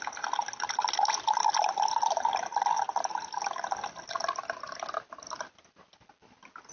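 Tea pouring in a thin stream from the spout of a French press into a ceramic mug, a steady trickling splash that stops about five and a half seconds in.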